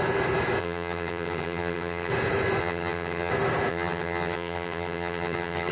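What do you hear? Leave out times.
R68 New York City subway train holding at the platform end with a steady electrical hum.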